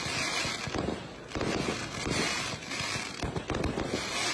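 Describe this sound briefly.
A 268-shot, 1.2-inch Liji 'Milan by Night' fireworks cake firing in rapid strings of launch thumps and bursts.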